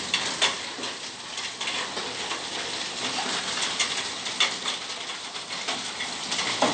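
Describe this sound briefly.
Hail and heavy rain coming down, a steady hiss full of dense sharp ticks and clicks as hailstones strike hard surfaces.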